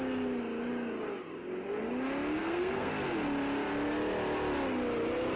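Dodge Challenger doing a burnout, its engine revving loud and hard with the pitch rising and falling as the throttle is worked, over the hiss of spinning tyres.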